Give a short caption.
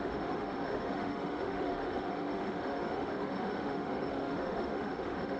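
British Rail Class 92 electric locomotive hauling a freight train of tank wagons slowly past. It gives a loud, steady hum with several held tones over the rolling of the wheels.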